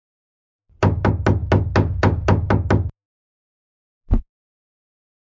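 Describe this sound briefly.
Small wooden mallet tapping miniature wooden stick posts down into a model base.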